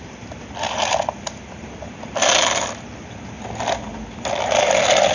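Battery-operated toy rabbit's motor and gears whirring, with its plastic parts rattling, in several bursts; the longest burst comes in the second half as the toy drives across the floor.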